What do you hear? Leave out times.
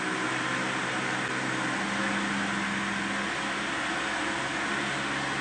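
A belt-driven wheat flour mill (atta chakki) powered by a 20 HP electric motor running at speed, with a steady machine hum.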